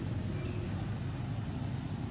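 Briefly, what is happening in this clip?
Steady low outdoor rumble, the kind of noise that wind buffeting a microphone or distant traffic makes.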